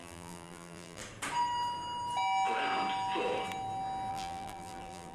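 Otis Gen2 lift's arrival chime: a two-note ding-dong, a higher note then a lower one about a second later, both ringing on for several seconds. A brief rush of noise comes just after the second note.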